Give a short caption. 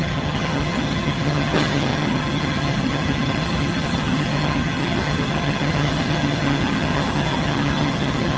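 Locomotives standing at a station, running with a steady mechanical hum.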